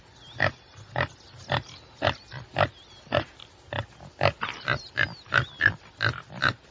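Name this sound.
antelope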